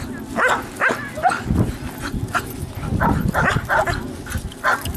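Belgian Malinois barking repeatedly, about two short, sharp barks a second, at a decoy during bite-work training.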